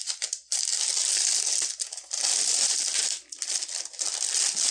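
Clear plastic wrapping crinkling loudly as it is handled and pulled off a package, in several bursts with short breaks between them.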